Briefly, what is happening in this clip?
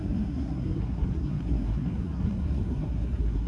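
Steady low rumble inside the cabin of a Boeing 737-700 taxiing on the ground, its CFM56-7B turbofan engines at idle, with a faint high whine above the rumble.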